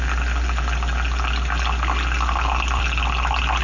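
Pine-needle tea trickling through a paper coffee filter in a pour-over cone into a cup: a faint, steady trickle with fine drips.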